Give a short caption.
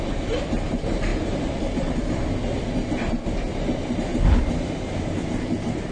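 Freight train wagons rolling past close by: a steady rumble and clatter of steel wheels on the rails.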